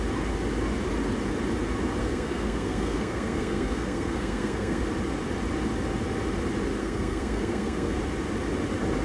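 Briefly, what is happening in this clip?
Osaka Metro 22 series subway train heard from inside the car while running between stations: a steady rumble of wheels on rail and traction motors.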